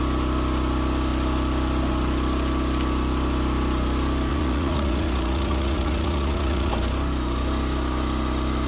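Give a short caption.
Wolfe Ridge 28C gas-powered log splitter's engine running steadily.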